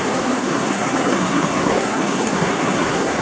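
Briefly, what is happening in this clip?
Fast mountain river rushing over rocks, a steady roar of white water.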